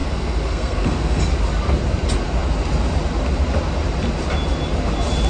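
Hong Kong tram, a VVVF-driven car, running along its track: a steady low rumble of wheels and running gear with a few light clicks. A faint thin high tone comes in over the last second and a half.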